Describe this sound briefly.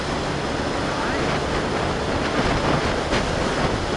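Wind rushing over the microphone of a camera riding on a motor scooter at road speed, a steady noise that swells several times.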